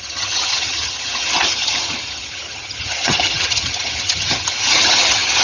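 Sugarcane stalks being cut at the base, three sharp cracks, with dry cane leaves rustling toward the end.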